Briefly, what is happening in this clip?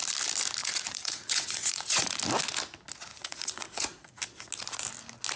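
Foil wrapper of a Topps 2021 Series 1 baseball card pack crinkling and tearing as it is crumpled and ripped open by hand. It comes in two spells.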